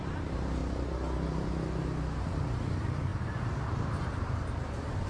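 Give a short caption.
Street traffic.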